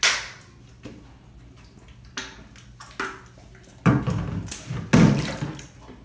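Water splashing in a shallow bathtub as a small wet dog is washed by hand: a few short splashes, then a louder run of splashing for about two seconds near the end.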